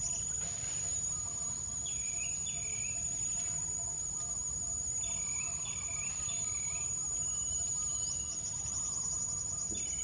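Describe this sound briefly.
Steady high-pitched insect drone.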